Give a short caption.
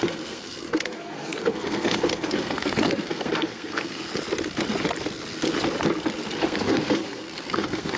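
Mountain bike descending a rough enduro trail at speed: continuous tyre rumble over dirt, roots and rocks, with frequent sharp rattling knocks from the bike as it hits bumps.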